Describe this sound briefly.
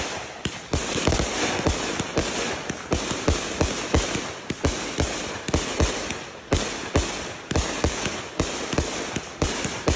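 Aerial fireworks going off as a string of sharp bangs from a multi-shot firework cake.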